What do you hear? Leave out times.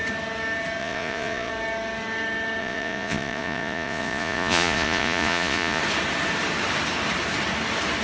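Industrial horizontal hydraulic baler running.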